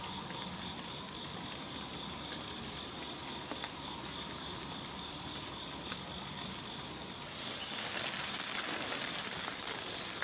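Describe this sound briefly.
Woodland insects calling.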